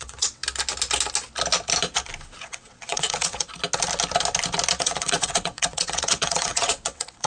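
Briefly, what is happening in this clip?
Typing on a Leopold FC660C's Topre switches housed in a Norbauer Heavy-6 case: a fast, uneven stream of keystrokes with a couple of brief pauses.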